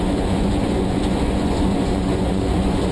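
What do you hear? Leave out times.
Porsche 944 Spec race car's 2.5-litre four-cylinder engine, heard from inside the cabin, held at high revs under full throttle. The pitch stays nearly constant, shifting slightly a few times, over a steady rush of wind and road noise.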